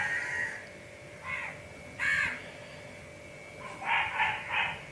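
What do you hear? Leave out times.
Crows cawing repeatedly: short calls that come in several groups.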